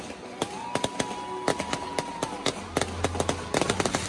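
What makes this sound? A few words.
fireworks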